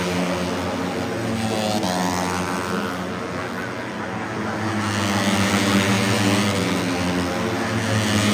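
Moto3 racing motorcycles' 250 cc single-cylinder four-stroke engines running at high revs around the circuit. Their pitch rises and falls as bikes pass and shift, over a steady low drone.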